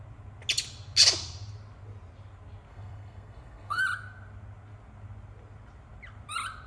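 Baby monkey giving short, shrill calls: two sharp squeaks about a second in, the second the loudest, then two shorter calls about four and six and a half seconds in.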